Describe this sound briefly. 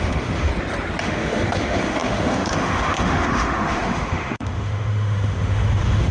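Inline skate wheels rolling over concrete, with scattered sharp knocks and clicks as the skates land and strike the surface.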